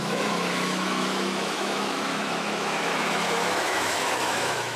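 A motor vehicle engine running, heard as a steady low hum with a broad wash of noise that slowly drifts in pitch.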